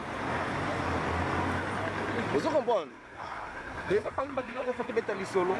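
A road vehicle driving past close by, a steady rush of engine and tyre noise with a low rumble that dies away about two and a half seconds in. Speech follows.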